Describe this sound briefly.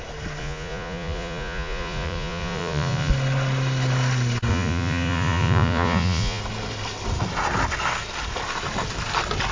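A Volkswagen Polo driving through a muddy, waterlogged dirt track toward the listener.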